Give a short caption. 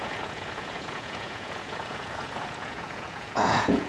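Hot oil sizzling steadily as whole chickens deep-fry.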